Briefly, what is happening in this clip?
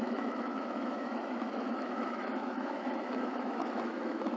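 Running noise of an HO scale model train carrying the camera along the track.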